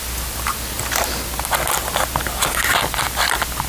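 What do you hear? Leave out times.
Fingernails tapping and scratching on a small black plastic case held in the hands.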